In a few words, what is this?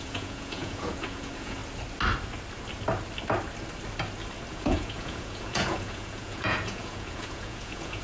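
water tap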